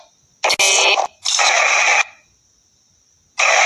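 Necrophonic ghost-box app on a phone putting out three short bursts of chopped, radio-like noise and audio fragments. Each burst cuts in and out abruptly, with near silence between them.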